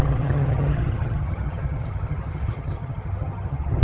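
Road noise from a moving vehicle: a steady low rumble with a hiss above it.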